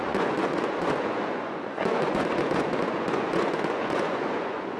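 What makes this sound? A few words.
fireworks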